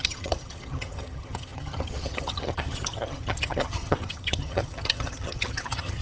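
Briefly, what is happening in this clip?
Close-miked eating sounds: chewing, biting and lip-smacking as several people eat chicken and rice with their hands, a dense run of small wet clicks and smacks.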